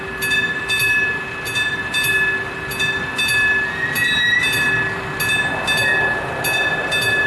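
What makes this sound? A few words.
crossing bell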